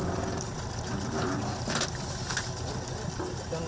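Boat's outboard motor idling low and steady, with two sharp knocks about two and two and a half seconds in as people step onto the aluminium deck, and faint voices.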